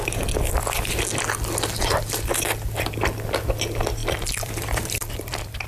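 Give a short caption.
Close-miked eating: big bites into a fast-food burger and chewing with a full mouth, with crunching and wet mouth sounds in an irregular stream.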